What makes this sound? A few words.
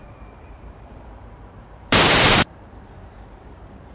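static noise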